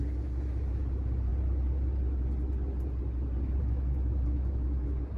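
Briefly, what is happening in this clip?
Fishing boat's engine running steadily, a continuous low drone.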